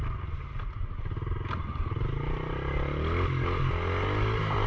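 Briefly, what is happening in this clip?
Pit bike's small single-cylinder engine being ridden hard, its pitch rising and falling over and over as the throttle is opened and closed.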